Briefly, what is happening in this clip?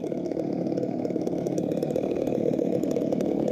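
Echo two-stroke chainsaw with .325 chain running at full throttle and cutting through a log, the engine pitch dipping under load in each cut and rising again between them.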